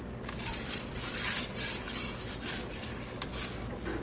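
Metal turning peel scraping and rubbing against the baking stone of a wood-pellet pizza oven as the pizza is shifted and turned, in a few short scrapes with a sharp click about three and a half seconds in.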